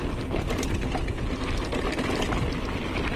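Wind buffeting an action camera's microphone while a mountain bike rolls fast down a rocky dirt trail: a loud, steady low rumble with scattered clicks and knocks from the tyres and bike rattling over stones.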